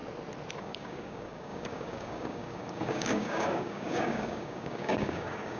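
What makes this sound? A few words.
masking tape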